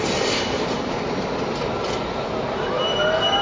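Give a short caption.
BVZ metre-gauge electric train rolling in and stopping, with wheel and rail clicks and brief brake squeal.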